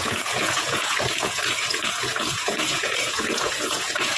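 Thick, coarsely ground green moong dal batter being beaten by hand in a stainless steel bowl: irregular wet slaps and scrapes, several a second, as the batter is whipped to make it light and fluffy.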